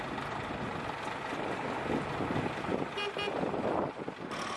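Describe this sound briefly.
New Holland 3230 tractor's three-cylinder diesel running as it pulls a loaded trailer along a dirt track.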